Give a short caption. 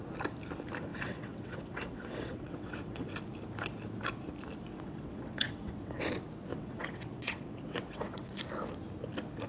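Close-miked eating: a person biting and chewing food.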